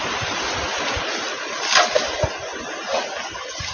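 Wind rushing over a phone microphone, with uneven low rumbles and a single sharp knock about two seconds in.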